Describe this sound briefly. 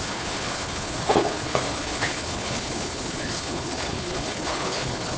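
Food sizzling on a teppanyaki iron griddle in a steady hiss, with a few sharp clinks of metal spatulas on the griddle.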